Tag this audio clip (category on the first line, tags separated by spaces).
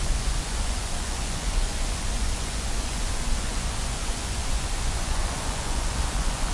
Soundscapes > Nature
alice-holt-forest artistic-intervention Dendrophone phenological-recording sound-installation weather-data